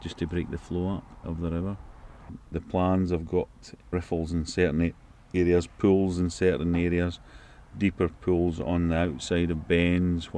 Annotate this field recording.
Field interview with Scott McColm, digger driver, who is reameandering a section of the Eddleston Water in the River Tweed catchment in the Scottish Borders. Scott talks about different types of land drainage and the qualities of silt, clay and gravel in the flood plain.